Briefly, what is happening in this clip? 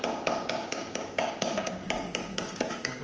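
Hands clapping.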